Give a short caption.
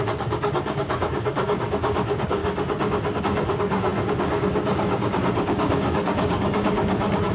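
Narrow-gauge saddle-tank steam locomotive working towards the listener with a train of coaches, its quick, even exhaust beats growing steadily louder as it nears.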